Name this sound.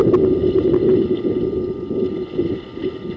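wind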